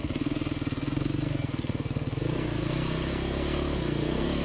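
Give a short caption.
Enduro dirt bike engine running under the rider, its revs rising and falling again and again with short bursts of throttle.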